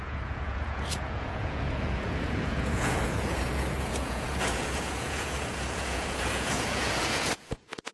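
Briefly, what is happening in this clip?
Plastic disposable lighters clicking and clattering against each other as they are set down on a firecracker mat.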